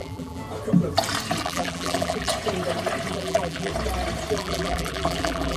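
Monster energy drink being poured into a lawn mower's fuel tank: a steady splashing pour that starts suddenly about half a second in and keeps going, with a filling tone under it.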